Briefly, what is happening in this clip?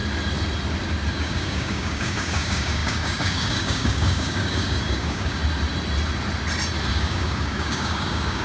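Tank cars of a freight train rolling past, their steel wheels running steadily on the rails.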